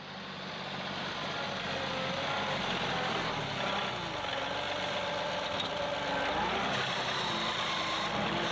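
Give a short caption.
John Deere 2038R compact tractor's three-cylinder diesel running under load as it pushes dirt with its front loader. A whine rises and falls in pitch over the engine as the tractor drives back and forth.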